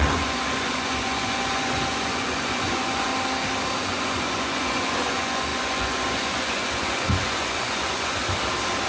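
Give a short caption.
Many robot vacuums running at once.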